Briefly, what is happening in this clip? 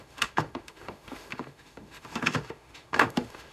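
Plastic fog light bezel of a 2018 Subaru WRX being handled and pressed into the front bumper by hand: irregular clicks, taps and rustling.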